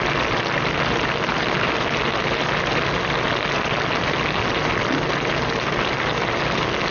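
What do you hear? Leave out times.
Tuna kimchi stew bubbling steadily in a hot earthenware pot (ttukbaegi), an even fizzing patter.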